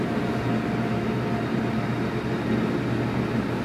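Steady hum and hiss of a running machine such as a ventilation fan, even throughout, with a faint thin tone in the first couple of seconds.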